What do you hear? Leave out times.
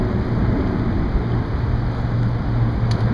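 Steady rushing background noise with a low rumble, like wind buffeting the microphone, with a few faint clicks.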